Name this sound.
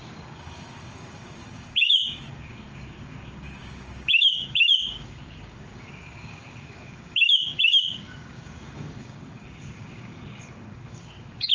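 bulbul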